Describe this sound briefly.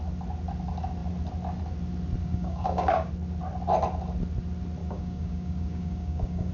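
A steady low hum.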